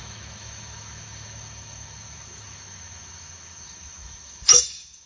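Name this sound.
horseshoe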